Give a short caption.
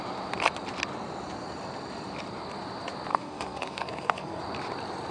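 A steady, high-pitched chorus of insects.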